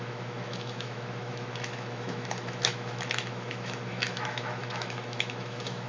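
Scattered light clicks and taps of small fishing tackle being handled and set down on a desk mat, the sharpest about three seconds in, over a steady low background hum.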